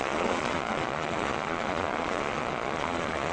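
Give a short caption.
Steady rush of sea water and waves, with wind on the microphone.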